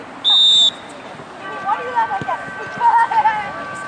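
A referee's pea whistle blown once, a short loud blast about half a second in, signalling the restart of play. Shouting voices follow.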